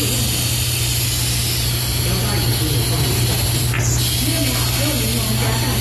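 Steady compressed-air hiss from a GISON GP-SA20-60 pneumatic vacuum suction lifter running while its suction cup holds a steel weight, with a brief sharp change in the hiss about four seconds in.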